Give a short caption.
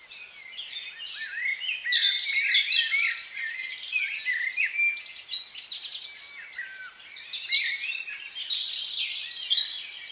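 Several birds chirping and twittering at once, in spells with short lulls between them.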